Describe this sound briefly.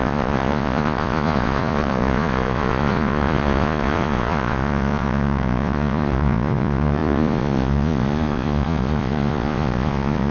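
A motor vehicle's engine running with a steady rumble.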